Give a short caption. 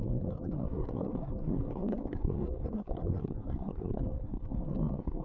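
Loud wind buffeting the microphone together with water rushing and splashing along the hull of a Montgomery 17 sailboat heeled under sail.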